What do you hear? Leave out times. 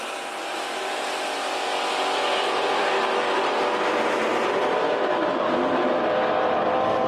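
Chevrolet Nova drag cars' V8 engines revving hard and idling.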